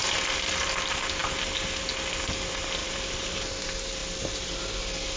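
Chopped garlic sizzling and crackling in hot oil in an iron kadai. It is loudest at first and settles to a steady sizzle.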